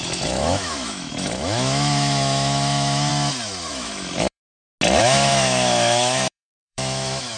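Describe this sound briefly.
Chainsaw revving up to full throttle and cutting through a felled tree trunk, its pitch dipping and climbing again as it works.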